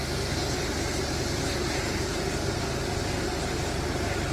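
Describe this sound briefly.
Jet engines of a taxiing widebody airliner.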